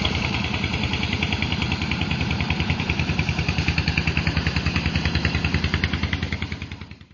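Small boat's engine chugging steadily with a fast, even pulse as the boat passes, fading away near the end.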